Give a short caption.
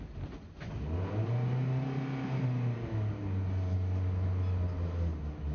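Boat engine running on a cold morning start.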